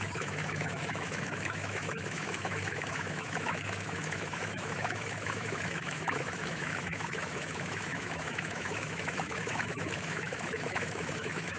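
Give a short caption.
Steady rain: an even hiss of many small drops that keeps up without a break.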